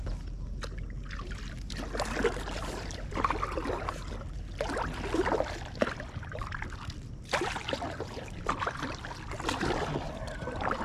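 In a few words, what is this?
kayak paddle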